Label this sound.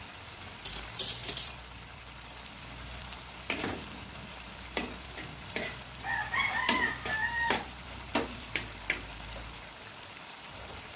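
rooster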